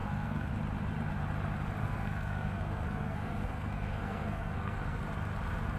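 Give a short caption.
A boat's engine running steadily at slow speed, a low, even hum heard from on board.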